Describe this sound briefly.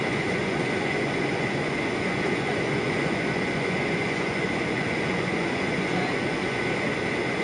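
Steady cabin noise inside a Ryanair Boeing 737-800 in flight: the even roar of rushing air and its CFM56 jet engines, with a steady high tone running through it.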